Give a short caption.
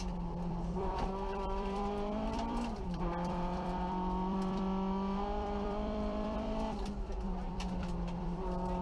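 Nissan Micra rally car's engine heard from inside the cabin, running hard at high revs.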